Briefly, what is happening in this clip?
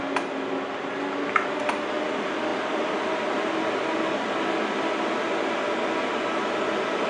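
Computer fans whirring, with a few steady faint tones in the noise.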